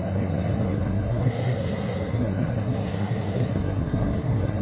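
An OC&T freight train's cars rolling past at a distance: a steady rumble of wheels on rail, with a brighter hiss joining in from about a second in until past the middle.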